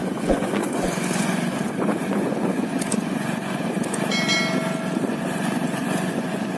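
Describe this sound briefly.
Motorcycle engine running steadily while riding, under a constant rushing noise.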